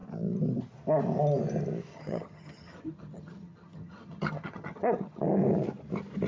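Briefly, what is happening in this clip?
Alaskan malamute growling: a run of short growls.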